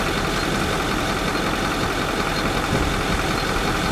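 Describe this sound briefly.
Advancing 'a'ā lava flow and the vegetation it sets burning.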